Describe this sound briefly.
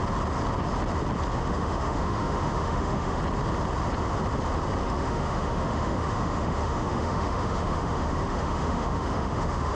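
Cessna 172 in flight: the steady, unbroken drone of its piston engine and propeller with the rush of air, holding level throughout.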